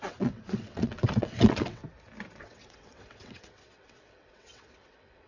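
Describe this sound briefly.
Rummaging through a pile of paper cross-stitch charts and craft supplies: soft rustling.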